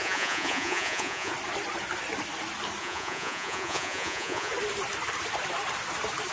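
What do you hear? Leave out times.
Shallow rocky stream trickling steadily over stones, with a couple of faint knocks.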